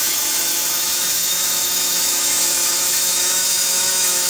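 F450 quadcopter drone in flight, its brushless motors and propellers giving a steady multi-toned whine.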